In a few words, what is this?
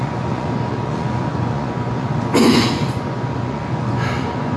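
breathing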